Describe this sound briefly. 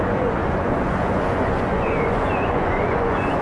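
Steady harbour ambience, an even wash of noise, with birds calling in short chirps in three small clusters.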